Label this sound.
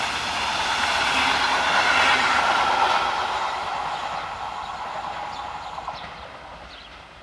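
train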